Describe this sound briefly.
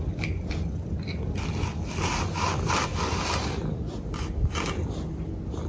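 Domestic cat purring softly, with small scattered clicks.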